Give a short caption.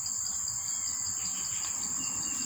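Insects calling in a steady, high-pitched chorus without a break.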